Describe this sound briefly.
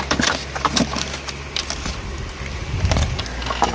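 Hands handling and setting down wet wax gourd wedges: a run of soft clicks and knocks on a woven bamboo tray.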